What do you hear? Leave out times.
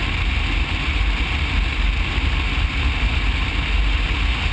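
Cessna 180 floatplane's engine and propeller, a loud, steady drone.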